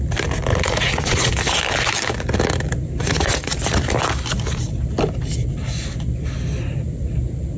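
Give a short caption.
Paper instruction manual being unfolded and handled.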